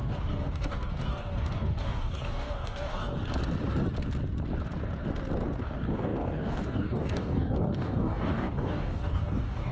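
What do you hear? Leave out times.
Steady rush of wind over the microphone of a rider-mounted camera, mixed with tyre noise, as a BMX bike rolls along a dirt race track.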